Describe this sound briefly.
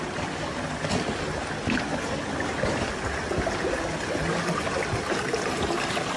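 Shallow mountain stream trickling over stones and gravel: a steady rush of water with a few sharp clicks.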